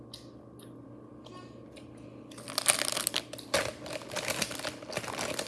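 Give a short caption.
Handling noise of small objects close to a phone microphone: scattered clicks and taps.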